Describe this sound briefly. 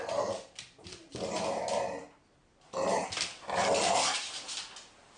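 Pit bull puppy barking at a soccer ball: a handful of sharp, loud barks spread through, with softer, longer barks and growls in between.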